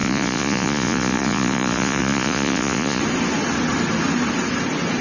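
Freight train of loaded flatcars rolling past close by: a steady rumble of steel wheels on the rails.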